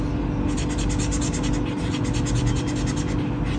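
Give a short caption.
Pink felt-tip marker scratching back and forth on paper in runs of quick strokes with short pauses between them, as it colours in a drawing. A steady low hum runs underneath.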